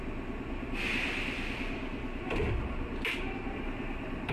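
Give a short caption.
Kintetsu 8600 series electric train running, heard on board as a steady rumble of wheels on rails.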